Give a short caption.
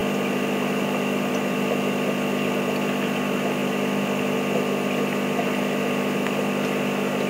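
Aquarium pump running with a steady electrical hum.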